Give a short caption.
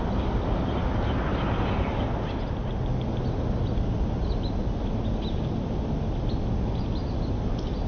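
Outdoor camera-microphone ambience.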